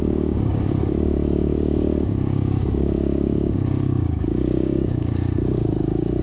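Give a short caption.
SSR 125 pit bike's single-cylinder four-stroke engine running under way on a dirt trail.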